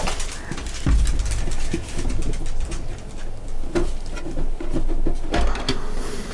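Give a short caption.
Hands handling and opening a metal Pokémon card tin: scattered clicks, knocks and low thumps of the tin and its lid against the desk at irregular intervals.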